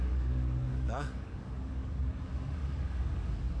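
Steady low engine hum of an idling vehicle, with a slight drop in pitch content about a second in.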